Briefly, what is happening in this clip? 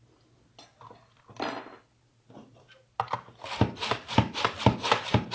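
Button mushrooms being sliced in an upright plunger-style vegetable slicer.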